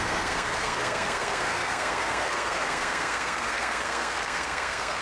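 Congregation applauding, the clapping slowly dying down.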